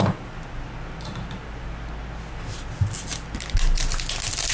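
A trading card in a rigid plastic holder being handled and set down: faint scattered clicks and light rustles, busier in the last second and a half, over a low steady hum.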